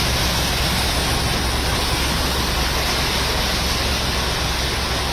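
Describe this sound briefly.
Steady hiss of heavy rain and rushing floodwater on a waterlogged street, with a low steady rumble underneath.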